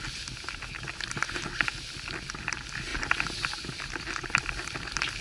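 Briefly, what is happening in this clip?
Wind and snow noise on the microphone of a camera carried by a skier.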